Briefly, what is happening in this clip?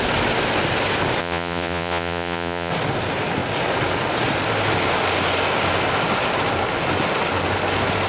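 Hard rain drumming steadily on a car's roof and windshield, heard from inside the cabin, with the car's engine humming low underneath.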